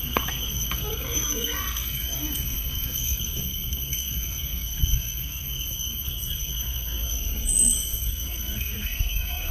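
Steady high-pitched drone of forest insects, several pitches held at once, over a low rumble of wind and riding noise. A brief louder high chirp comes about seven and a half seconds in.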